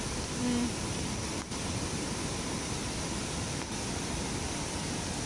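River rapids: fast, swollen water rushing over rocks in a steady, unbroken wash of noise, with a brief low tone about half a second in.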